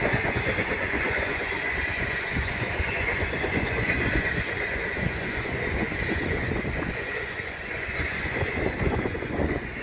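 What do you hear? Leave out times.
Long passenger train passing at speed.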